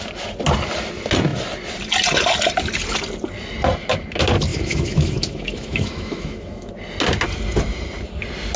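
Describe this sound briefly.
Knocks and clinks of dishes and a plastic drainer rack being handled in a wooden cupboard.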